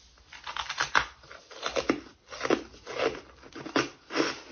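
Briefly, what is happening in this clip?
A person biting and chewing freezer frost (ice), crunching in quick repeated chews.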